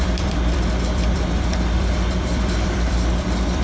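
Steady low mechanical hum, with a few faint clicks as the lock's plastic cover is handled.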